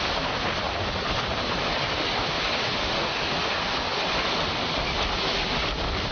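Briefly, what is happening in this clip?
Strong onshore wind buffeting the microphone in a steady low rumble, over the surf of wind-driven Lake Erie waves breaking on the beach.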